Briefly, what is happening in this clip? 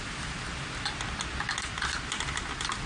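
Light, irregular clicking and ticking of a screwdriver turning small terminal screws on a plastic changeover switch, coming in uneven runs with short pauses between them.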